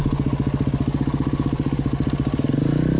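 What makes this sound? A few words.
dirt bike engine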